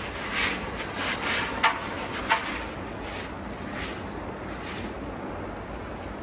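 Packaging rustling and swishing as a long running board is slid out of its wrapping, in several short strokes, with two light clicks about one and a half and two and a half seconds in. A steady low background hum runs throughout.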